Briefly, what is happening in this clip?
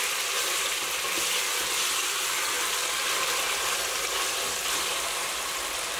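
Curry-coated boneless chicken thigh pieces sizzling in hot oil in a steel pot, a steady frying crackle.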